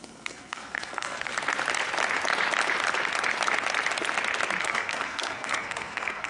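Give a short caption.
Audience applauding.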